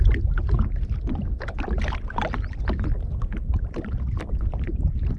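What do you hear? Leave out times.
Small waves lapping and slapping against a plastic kayak's hull in irregular little splashes and ticks, over a steady low wind rumble on the microphone.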